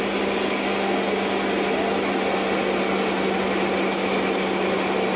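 Ninja Auto-iQ countertop blender motor running steadily at full speed, blending a protein shake: a loud even whir over a steady low hum.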